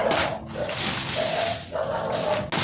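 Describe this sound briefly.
Plastic packaging and a black plastic bin bag rustling and crinkling as packs of hair extensions are handled and pulled out, in two long bursts.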